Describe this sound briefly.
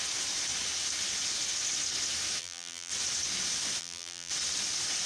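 Steady hiss of water spraying from garden watering and falling like rain.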